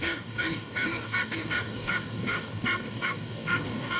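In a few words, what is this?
bird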